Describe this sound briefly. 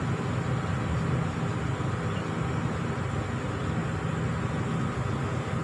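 Steady low rumble of diesel railway engines running at a station stop.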